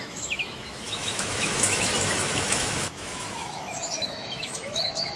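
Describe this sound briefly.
Birds chirping and whistling, many short calls, over a steady background hiss.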